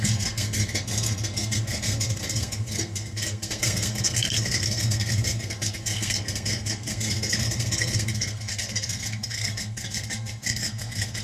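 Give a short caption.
1967 Chevrolet C10's 327 small-block V8 idling steadily through Hedman full-length headers and Flowmaster mufflers.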